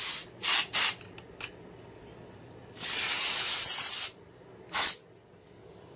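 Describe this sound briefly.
Canned compressed-air duster blown through its straw nozzle into a desktop PC case: a run of quick hissing puffs.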